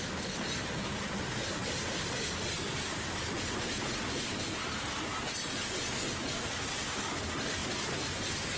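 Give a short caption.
Loaded coal cars of a freight train rolling steadily past: a continuous rumble with the clatter of steel wheels on the rails.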